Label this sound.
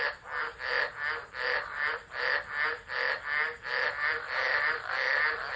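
frog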